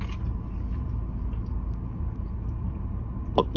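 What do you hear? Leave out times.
A person gulping juice from a plastic bottle.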